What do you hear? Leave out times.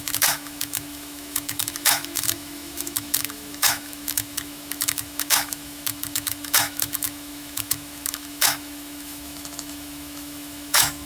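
Keys and add bar of a Friden STW10 mechanical calculator being pressed: quick clusters of sharp clicks with short pauses as a column of numbers is added.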